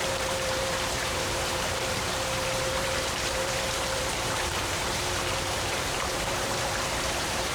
Walking Holme Holme Mill
The river as it passes the mill.